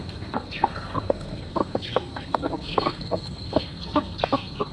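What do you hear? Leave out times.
A hen clucking while she and her chicks peck grain from a feeder tray, a rapid, irregular tapping of beaks.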